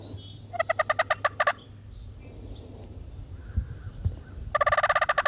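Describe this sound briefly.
Wild turkeys calling close.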